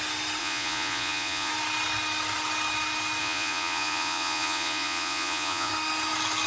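Electric hand mixer running steadily, its beaters whipping cream in a glass bowl.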